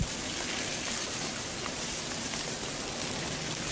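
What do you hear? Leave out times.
Crackling and steady hissing of an advancing lava flow burning through vegetation.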